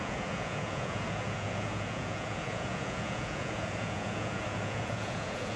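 Steady, loud engine drone with a constant low hum.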